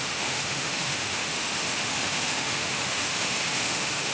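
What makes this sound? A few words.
rain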